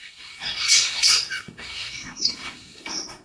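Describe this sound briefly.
A flock of caged budgerigars chirping and chattering in bouts of rapid high chirps, with short pauses and scattered single chirps between the bouts.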